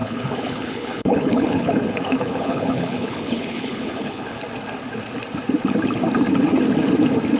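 Steady sound of trickling, bubbling water, growing a little louder near the end.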